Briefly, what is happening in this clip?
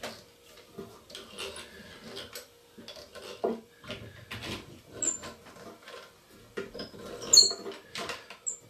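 Hand-cranked eggbeater drill boring into walnut: the gears click and squeak in uneven spurts over a faint steady whine.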